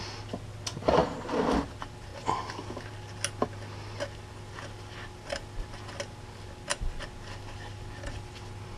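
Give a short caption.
Small clicks, taps and scrapes of a screwdriver and wire leads being worked into the screw terminal block of a variable frequency drive, with gloved hands handling the wires.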